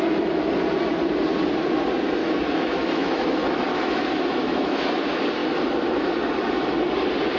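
Boeing 767 airliner's jet engines giving a loud, steady roar as the plane rolls down the runway on its landing run, easing slightly near the end.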